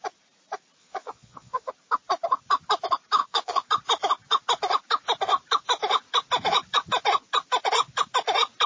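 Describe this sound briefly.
Partridge calling.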